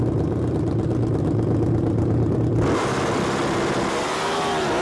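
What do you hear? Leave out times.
Harley-Davidson V-Rod Destroyer drag bike's V-twin engine idling steadily.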